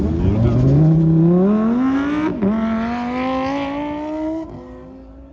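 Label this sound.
sports car engine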